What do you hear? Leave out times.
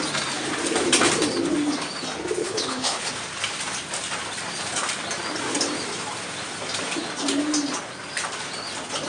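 Domestic pigeons cooing, several birds with overlapping low coos repeating throughout, and scattered sharp clicks among them.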